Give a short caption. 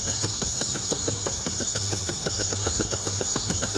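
Insects.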